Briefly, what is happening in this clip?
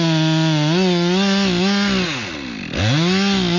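Gasoline chainsaw bucking a large log on the ground.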